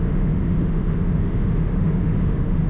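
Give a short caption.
Steady, unbroken cabin rumble of a Boeing 787-9 airliner, engine and airframe noise heard from inside the cabin at a window seat.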